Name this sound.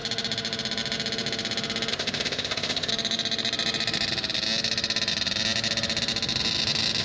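ATV engine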